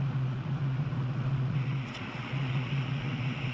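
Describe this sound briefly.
A motor vehicle's engine idling steadily, a constant low hum.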